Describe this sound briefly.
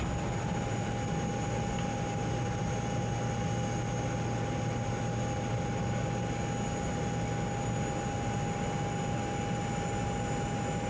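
Boeing 737-800 airliner on the ground, running with a steady jet whine: a constant rush carrying a high tone and a mid-pitched tone, with a few faint clicks.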